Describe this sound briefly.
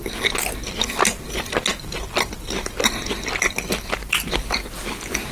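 Close-miked chewing and biting of Domino's pizza: irregular crunchy bites and wet mouth clicks.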